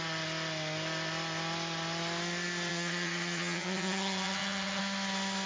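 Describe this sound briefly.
Small 25cc two-stroke weed-eater engine in an RC boat, run with the propeller out of the water during carburetor tuning.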